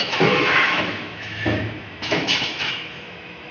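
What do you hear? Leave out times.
Automatic lug crimping and ferrule marking machine working: mechanisms clacking in quick strokes.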